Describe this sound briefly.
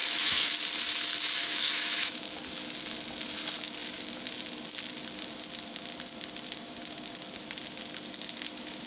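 Stir-frying in a nonstick frying pan: oil and gapao minced meat sizzling.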